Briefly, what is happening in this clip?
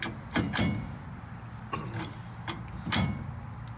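Adjustable steel wrench clinking against the nut and threaded shaft of a homemade axle-bearing puller as it is fitted and turned to take up slack in the puller bolt. About nine sharp metallic clicks come in two clusters.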